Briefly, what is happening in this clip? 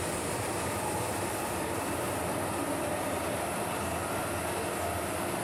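MTR M-train electric multiple unit running at speed through an underground tunnel, heard from inside the car: a loud, steady rumble of wheels on rails and traction noise that holds unchanged throughout.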